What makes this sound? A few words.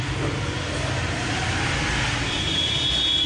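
vehicle horn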